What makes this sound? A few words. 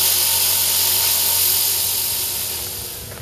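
RC helicopter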